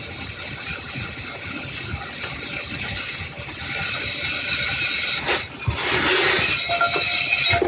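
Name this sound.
potter's wheel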